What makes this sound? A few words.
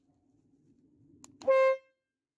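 car horn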